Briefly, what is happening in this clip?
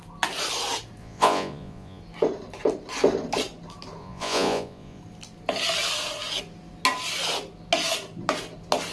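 Metal spatula scraping around an aluminium wok as it stirs a thick chocolate batter of melted margarine, milk, Milo and cocoa for kek batik. It goes in repeated short, uneven strokes.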